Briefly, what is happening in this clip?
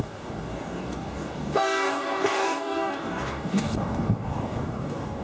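Pickup-mounted train horn blasting a multi-note chord.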